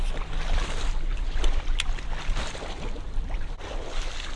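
Wind rumbling on the microphone over water noise, with one sharp click about one and a half seconds in.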